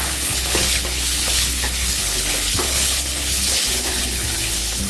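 Chopped onions with whole spices sizzling in hot oil in a nonstick kadai as they are sautéed, stirred with a spatula that scrapes and knocks against the pan every so often.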